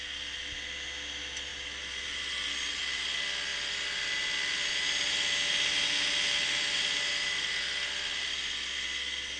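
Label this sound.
skid steer engine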